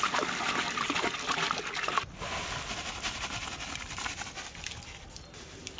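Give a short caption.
Water pouring from a jug into a large aluminium cooking pot that already holds water, a steady splashing gush.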